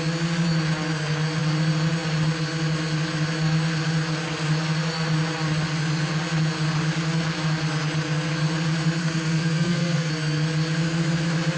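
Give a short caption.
iDEAFLY IFLY4S quadcopter's electric motors and propellers running: a steady buzzing whir whose pitch wavers slightly.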